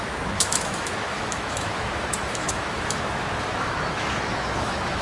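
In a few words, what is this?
ambient noise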